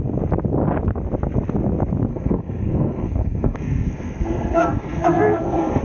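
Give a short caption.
Wind buffeting the microphone over the rumble and rattle of a mountain bike riding fast down a bumpy dirt trail.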